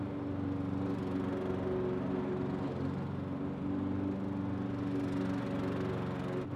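Petrol walk-behind rotary lawn mower engine running steadily as the mower is pushed across the lawn, with a brief dip in the sound about six and a half seconds in.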